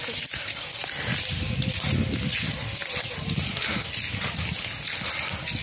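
Footsteps walking on a loose gravel road, a steady series of light crunching steps over a low rumble.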